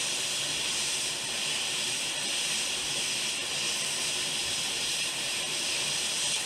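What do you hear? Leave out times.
Hot air rework station blowing a steady, high hiss as it reflows a chip on a laptop screen's circuit board.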